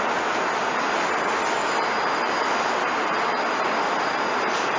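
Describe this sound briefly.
New York City subway train running along an elevated steel viaduct: a steady rumble of wheels on the track.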